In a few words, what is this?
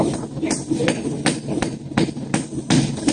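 hammering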